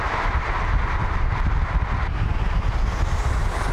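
Steady rushing noise of a car travelling at speed on tarmac: tyre rumble and wind, with no distinct engine note standing out.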